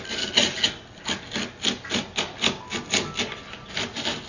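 X-Acto craft knife sawing through the old carpet-like fabric covering a cat tree, in quick, even back-and-forth strokes, about four or five a second.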